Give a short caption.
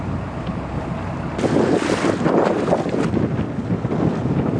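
Wind buffeting the microphone and water rushing along the hull of an E scow sailing under way.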